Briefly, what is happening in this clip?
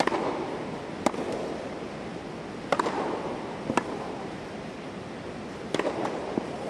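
Tennis rally on a grass court.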